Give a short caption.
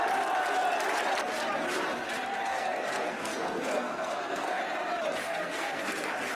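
Dense crowd noise: many men shouting and cheering together, with scattered hand-clapping running through it.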